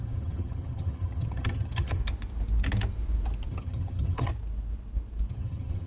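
Typing on a computer keyboard: scattered, irregular key clicks, with two louder keystrokes about two and a half and four seconds in, over a low steady hum.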